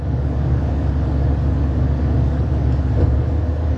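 Low, steady rumble of a car heard from inside its cabin, swelling a little just after the start and then holding even.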